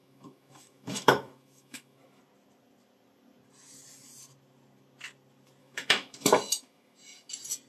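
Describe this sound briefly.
Scattered clicks, clacks and knocks of the metal parts of a BECKYRE BY-200R fixed-angle knife sharpener being handled as a knife is clamped and the guide rod and whetstone holder are fitted.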